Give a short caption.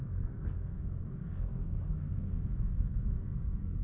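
A distant rally-school car running on the dirt track, heard as a low, uneven rumble.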